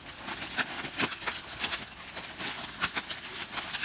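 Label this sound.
plastic wrapper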